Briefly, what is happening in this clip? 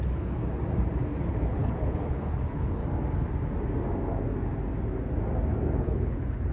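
Boeing 737-800 airliner's CFM56-7B turbofan engines heard from below as it banks into a turn.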